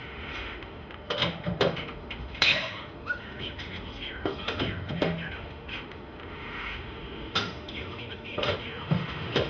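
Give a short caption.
Lug wrench loosening the wheel nuts on a car's steel wheel: scattered, irregular sharp metal clinks and clanks of the wrench on the nuts.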